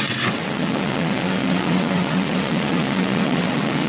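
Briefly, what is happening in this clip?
Welding arc crackling and hissing on thick steel in two long weld runs.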